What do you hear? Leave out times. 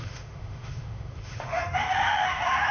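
Two rooster crows.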